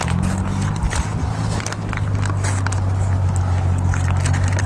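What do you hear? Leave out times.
Scattered crinkling and small clicks of gloved hands handling white backing paper or tape and the mount's metal parts on roof shingles, over a steady low hum.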